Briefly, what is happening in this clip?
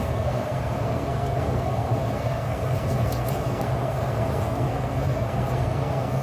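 A steady low droning hum that holds unchanged throughout.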